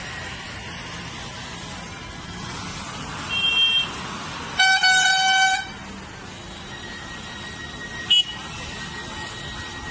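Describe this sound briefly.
Car horns honking in traffic, heard from inside a car.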